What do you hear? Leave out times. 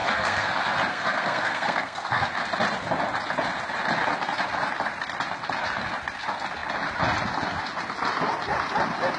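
Large building fire burning close by: a steady, dense rushing noise full of fine crackles.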